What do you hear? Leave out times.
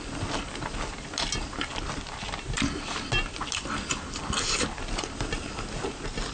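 Close-miked eating: wet chewing and lip smacking on chicken in gravy and rice, with fingers scraping and picking food off a steel plate, in irregular clicks and smacks.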